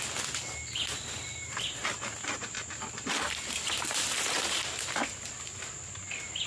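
Outdoor plantation ambience: a steady high-pitched insect drone, a few short bird chirps, and bursts of rustling and scraping about three and four and a half seconds in.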